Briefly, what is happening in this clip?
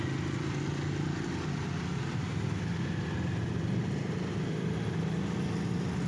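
Several motorcycle engines running steadily through a slow group ride, heard from a moving motorcycle.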